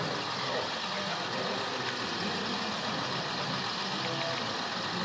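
Steady diesel engine sound from a sound-fitted OO gauge model track-maintenance machine running slowly along the layout, mixed with the chatter of an exhibition hall.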